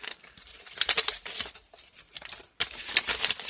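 A wrinkled sheet of paper crinkling and rustling in quick bursts as it is handled and folded into a paper airplane, with a short pause about two and a half seconds in.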